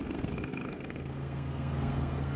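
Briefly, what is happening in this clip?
Heavy vehicle engines running at a worksite.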